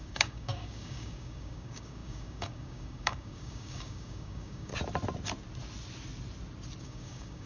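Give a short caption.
Fluffy, textured slime being pressed, poked and stretched by hand: irregular sharp clicks and soft crackles over a steady low background hum.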